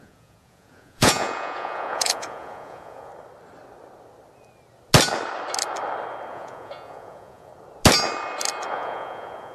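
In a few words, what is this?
revolver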